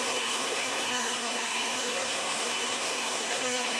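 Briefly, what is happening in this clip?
Steady ambient noise: an even hiss with faint, steady humming tones and no distinct events.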